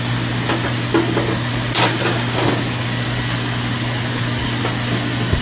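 A steady low hum throughout, with a few faint clicks and taps as hands handle an LED light strip and its connectors against the back of a TV; the sharpest click comes about two seconds in, and a couple of low knocks come near the end.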